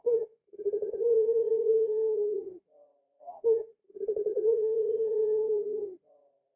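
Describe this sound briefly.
Puter pelung (domestic ringneck dove) cooing its characteristic long call.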